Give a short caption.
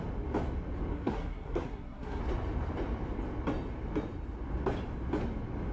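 Empty coal wagons of a freight train rolling past, their wheels clattering and knocking over the rail joints over a steady low rumble.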